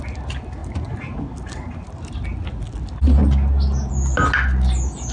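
Two sharp wooden knocks close together, about two-thirds of the way in, as two wooden pestles are clacked together. A few short high bird chirps and a low rumble start shortly before the knocks.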